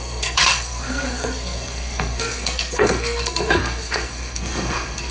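A piece of Spanish mackerel frying in oil in a pan, with a faint steady sizzle. A sharp knock about half a second in is the loudest sound, and smaller knocks follow as the pan's lid is put on.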